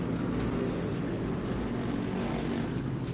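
An engine running steadily nearby, a continuous low hum that shifts slightly in pitch.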